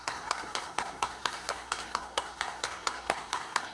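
Evenly spaced sharp clicks, about four to five a second, keeping a steady, machine-regular beat.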